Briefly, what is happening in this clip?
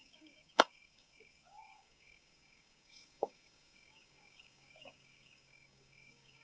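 Crickets trilling steadily in the dark.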